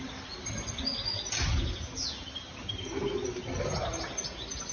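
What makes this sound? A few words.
birds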